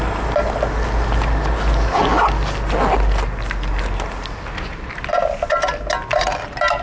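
Two kittens crunching dry kibble from a plastic dish: a run of small clicks and crunches, with a few short squeaky sounds, most of them bunched together over a second or so near the end. A low rumble underneath fades out about halfway through.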